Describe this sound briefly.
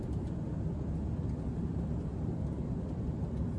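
Steady drone inside the cabin of an Airbus A340-300 airliner in cruise, the mix of rushing airflow and engine noise heard from an economy seat.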